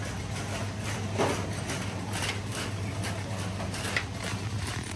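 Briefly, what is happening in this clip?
Mandarin sorting line running.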